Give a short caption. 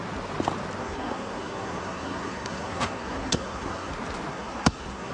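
Brook water running steadily, with about eight scattered sharp clicks and knocks of stones as gravel is dug out by hand.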